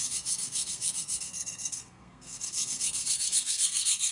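A steel Global knife blade is stroked rapidly back and forth on a coarse 250-grit King water stone held in the hand, giving a fast, even, gritty rasping. There is a short break in the strokes about two seconds in.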